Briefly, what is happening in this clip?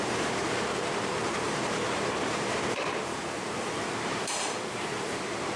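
Steady rushing ventilation noise, with a few faint clicks of small hardware being handled.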